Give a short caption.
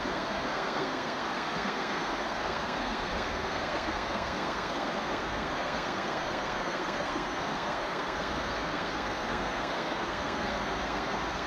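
Shallow river current flowing steadily over gravel, an even rushing of water.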